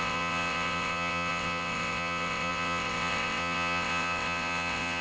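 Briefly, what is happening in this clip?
Planer-jointer running, with a Sapele board being fed by hand over its cutterhead to face-plane it straight.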